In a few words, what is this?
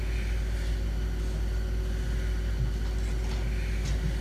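marker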